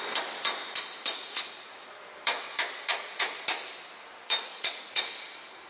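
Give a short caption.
A light hammer tapping steel pins into the steel pin bar of a Forrest Model 214 bandsaw table.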